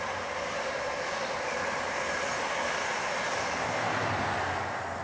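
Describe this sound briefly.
InterCity 125 High Speed Train with MTU-engined Class 43 power cars passing through at speed.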